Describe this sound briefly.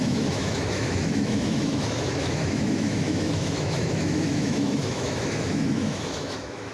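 Loaded freight wagons rolling past close by, a loud steady rumble of wheels on rail with some clickety-clack.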